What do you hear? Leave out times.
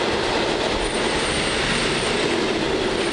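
A freight train of bogie hopper wagons behind a DB Class 151 electric locomotive passes close at speed: a loud, steady rumble of wheels on rail with clickety-clack over the rail joints and faint high wheel squeals now and then.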